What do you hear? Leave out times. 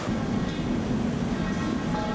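Typhoon-force wind buffeting the microphone, mixed with driving rain and spray and the rush of storm-surge waves on the waterfront. It swells and eases in gusts.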